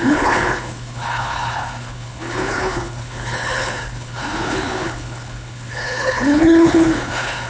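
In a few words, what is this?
human voice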